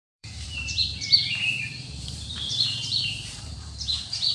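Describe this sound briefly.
Small birds chirping outdoors.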